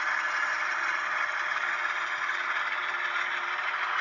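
ScaleTrains model CSX diesel locomotive rolling slowly on its track, its onboard sound system playing a steady diesel engine running sound with a faint low hum over a hiss.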